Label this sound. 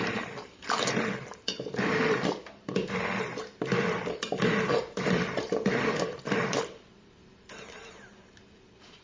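immersion blender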